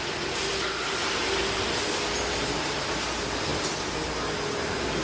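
Rotary bottle rinser running on a bottling line: a steady rushing of water spraying from the rinsing nozzles over the machine's hum.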